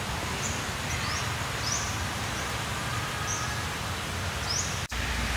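Outdoor ambience: a steady low rumble under a few short, high chirps from small birds, each rising quickly in pitch, scattered about a second apart. The sound cuts out for an instant near the end.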